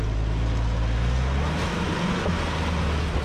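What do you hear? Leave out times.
Mitsubishi L200 pickup's engine running under load as the truck climbs a steep dirt slope slowly, in low gear, with a steady low engine note.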